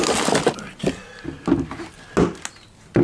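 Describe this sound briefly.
Items being shifted inside a plastic chilly bin.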